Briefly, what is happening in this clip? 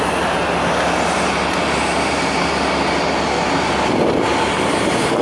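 Steady wind noise across a ferry's open top deck, over a low, even hum from the ship's engines.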